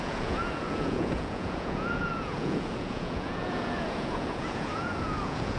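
Rushing white water of a river rapid churning around an inflatable raft, a steady dense roar of water, with wind buffeting the camera microphone. Faint short rising-and-falling tones, like distant calls, sound about once a second over the noise.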